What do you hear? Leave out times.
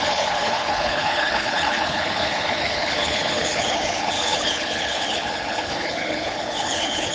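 Model passenger train running along the layout track: a steady running hum and rumble from the locomotives and wheels.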